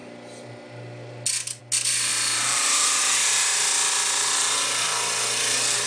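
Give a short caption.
Electric disc sharpener grinding a steel tool.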